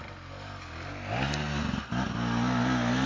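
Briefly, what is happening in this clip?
Enduro dirt-bike engines revving hard on a steep climb.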